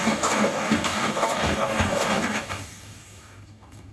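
Hand blender puréeing hummus in a tall jug, running with a rattling whirr, then switched off about two-thirds of the way through.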